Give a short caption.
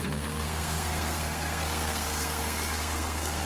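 Hyundai Robex 290LC-3 crawler excavator's diesel engine running steadily with a deep, even hum while it works.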